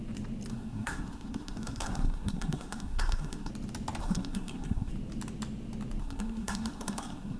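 Typing on a computer keyboard: irregular key clicks while code is being edited, over a low steady hum.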